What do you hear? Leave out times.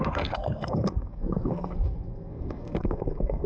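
Sea water sloshing and gurgling against a camera held at the surface and dipped underwater, with irregular splashes and clicks over a muffled low rumble.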